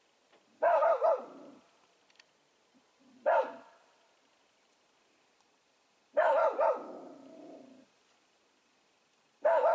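Soft-coated wheaten terrier barking in four short bouts a few seconds apart, one to three barks each, directed at the white-sheeted 'ghost' figures that are the threat stimulus of the MH mentality test.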